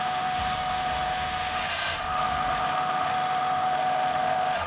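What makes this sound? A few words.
belt sander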